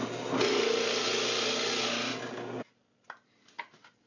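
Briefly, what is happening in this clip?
Drill press running with its bit cutting into a block of light wood, a steady motor hum under the grinding of the cut.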